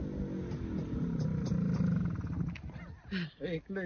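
MZ TS 250/1's single-cylinder two-stroke engine running as the motorcycle rolls up and slows, its pitch falling during the first second and then holding low, dropping away about three seconds in when a man's voice takes over.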